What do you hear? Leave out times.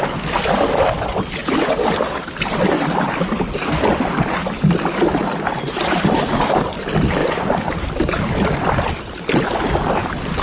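Kayak paddle strokes dipping and splashing through the water in a steady run, with wind rumbling on the microphone.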